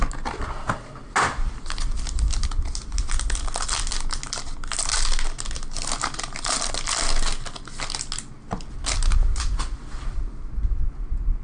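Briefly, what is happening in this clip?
Plastic trading-card pack wrapping crinkling and tearing as it is handled and peeled open, in repeated short rustling bursts, the loudest late on.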